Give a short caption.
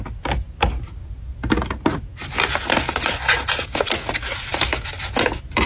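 Close handling of a fabric zipper pouch with a waterproof liner and small items in a plastic basket: scattered rustles, taps and light clicks.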